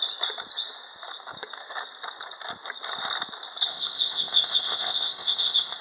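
Songbirds singing in rapid runs of short high chirps and trills, loudest about three and a half to five and a half seconds in, with soft footsteps on a path beneath them.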